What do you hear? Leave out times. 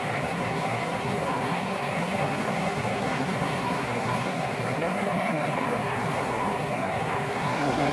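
Air conditioner's indoor air handler running.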